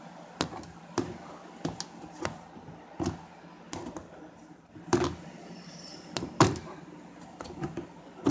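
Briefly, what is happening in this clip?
Irregular taps, clicks and knocks of fingers and Velcro strips against the thin wall of a plastic storage tote, about a dozen short sharp sounds.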